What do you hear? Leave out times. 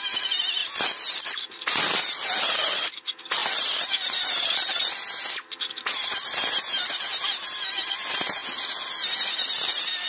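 Right-angle die grinder with a small sanding pad running at high speed against a bare pressed-steel toy truck panel, a steady high-pitched hiss and whine that stops and starts several times in short breaks.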